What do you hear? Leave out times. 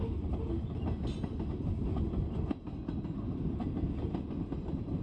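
Freight cars rolling past close by: a steady rumble of steel wheels on rail, with sharp clicks as the wheels cross rail joints.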